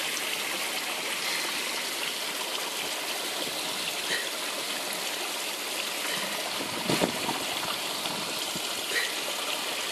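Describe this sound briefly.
Filtered water running steadily along a koi pond's filter return trough, a constant trickling flow.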